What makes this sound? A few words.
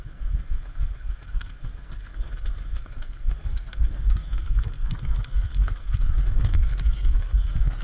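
wind noise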